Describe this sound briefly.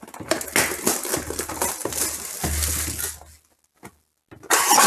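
Plastic wrapping and foil card packs being torn and crinkled as a Panini Mosaic football hobby box is unwrapped and its packs are taken out and handled. The sound comes in irregular crackly bursts.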